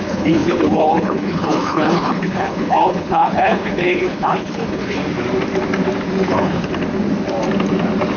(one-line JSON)
{"title": "Prague, guided tour passing John Lennon Wall", "date": "2010-11-04 15:39:00", "description": "John Lennon Wall in Malastrana, a colourful and well visited place. A guided tourist tour comes rolling by on android walk-without-moving devices and gets a short explanation while trying not to fall off the vehicles.", "latitude": "50.09", "longitude": "14.41", "altitude": "199", "timezone": "Europe/Prague"}